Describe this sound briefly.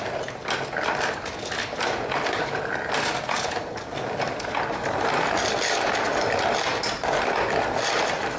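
Wooden automaton mechanism running: its wooden cams, gear wheels and followers click and clatter continuously.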